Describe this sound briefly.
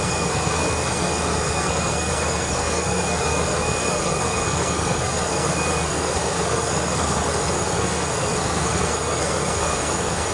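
Cessna 208B Caravan's Pratt & Whitney PT6A turboprop engine and propeller running steadily, heard from inside the cabin: a loud drone with a steady high-pitched turbine whine over it.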